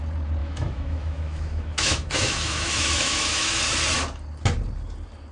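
Cordless drill driving a screw through the steel rack's pre-drilled hole into the plywood trailer wall: the motor runs steadily for nearly six seconds, with a louder, rougher stretch in the middle as the screw bites into the wood and a sharp click near the end before it stops.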